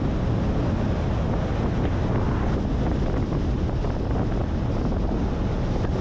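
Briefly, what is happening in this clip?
Steady road and wind noise of a car driving at speed: a constant low rumble with no change in loudness.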